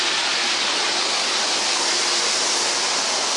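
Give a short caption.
High-velocity pet grooming dryer blowing a steady, loud rush of air through a dog's thick dry coat, forcing out loose hair and dead skin before the bath. A faint motor hum comes and goes under the hiss.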